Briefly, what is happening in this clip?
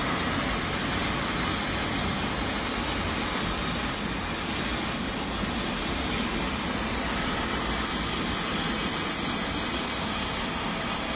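Lesli 'Colour Sprüher' handheld firework fountain burning with a steady rushing hiss as it sprays sparks and coloured stars.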